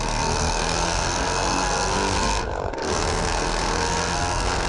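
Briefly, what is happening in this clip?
Ford Mustang GT's 5.0 V8 through a Corsa Xtreme cat-back exhaust, heard loud at the tailpipe while the car accelerates hard.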